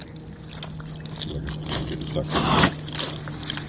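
Wet pond mud squelching underfoot as a foot in a DIY mud patten shifts in soupy mud, with one louder sucking squelch a little under three seconds in.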